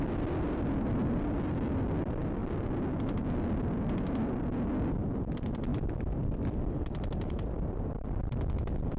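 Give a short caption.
Airshow WWII battle reenactment.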